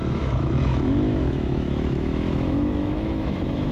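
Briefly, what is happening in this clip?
Honda CRF250R four-stroke single-cylinder motocross bike being ridden hard around a dirt track, heard on board: the engine revs rise and fall continually through the gears and corners.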